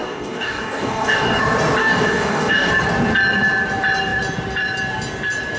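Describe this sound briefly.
Amtrak train horn sounding a long blast.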